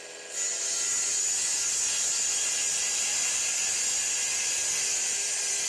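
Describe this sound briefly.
DeWalt cordless circular saw spinning up and crosscutting a wooden timber beam.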